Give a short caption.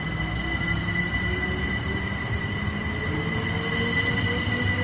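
Greater Anglia electric multiple unit pulling away, its motor whine rising slowly in pitch as it gathers speed, over a steady high whine and a low rumble.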